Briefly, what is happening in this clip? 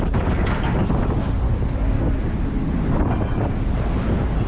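Fishing boat's engine and deck machinery running steadily, with irregular knocks and clatter from gear and fish being handled, and wind buffeting the microphone.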